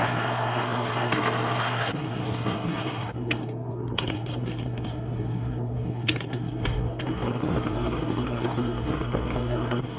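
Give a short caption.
Chicken pieces sizzling in their juices in a frying pan while chopsticks stir them.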